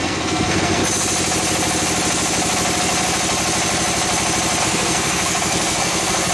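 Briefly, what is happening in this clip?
Band sawmill running, its blade cutting lengthwise through a squared timber: a steady mechanical drone.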